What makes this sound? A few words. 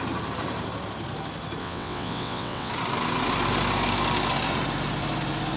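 dump truck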